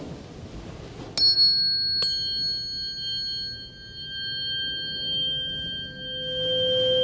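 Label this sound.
tuning fork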